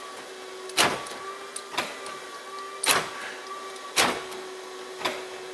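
New power door lock actuator for a 1999 Chevrolet Tahoe's rear door, plugged in and held in the hand, cycling lock and unlock with a short buzzing stroke about once a second. It works, which points to the old actuator as the cause of the dead rear lock.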